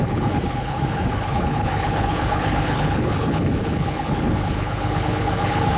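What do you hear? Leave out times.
Sport-fishing boat's engines running steadily under way while trolling, a constant rumble with a steady droning tone, mixed with wind and the rush of the wake.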